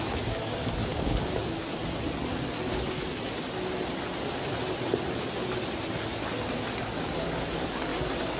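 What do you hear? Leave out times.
Water rushing and splashing, from a shallow stream and a small waterfall pouring close by.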